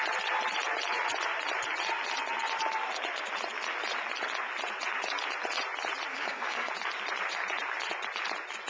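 Audience applauding: many hands clapping in a dense, steady patter that thins a little toward the end.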